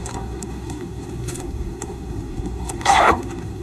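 A single short scraping rasp about three seconds in as hands handle a pink rubber toy figure, with faint small clicks around it.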